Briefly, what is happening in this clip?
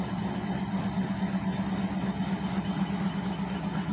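WDG3A diesel locomotive's ALCO engine running with a steady low hum that pulses rhythmically as the locomotive pulls slowly past.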